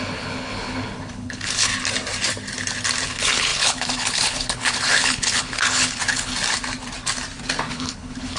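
Tissue paper crinkling and rustling as fingers unwrap a miniature sneaker inside a small cardboard box, an irregular crackle that starts about a second in. A faint steady hum sits underneath.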